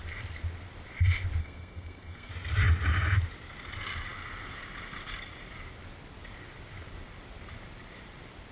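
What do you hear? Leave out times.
Wind rushing over a helmet-mounted camera's microphone and mountain bike tyres rolling over a dirt trail on a downhill run.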